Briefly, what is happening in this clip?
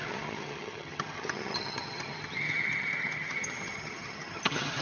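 Basketball game on an indoor court: a basketball bouncing on the floor now and then, in a few scattered knocks, with short high squeaks of sneakers on the court over the steady noise of the hall.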